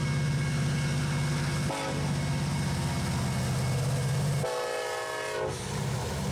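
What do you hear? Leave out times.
Level-crossing warning bell ringing steadily while an approaching BNSF EMD SD70ACe diesel locomotive sounds its horn in the grade-crossing pattern: two long blasts, a short one and a long one.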